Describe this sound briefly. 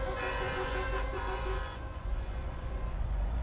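A convoy of heavy trucks passing one after another, their diesel engines rumbling low while the drivers sound their horns again and again, in short toots and longer blasts of several tones.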